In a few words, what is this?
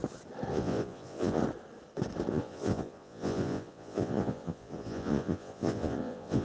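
footsteps in snow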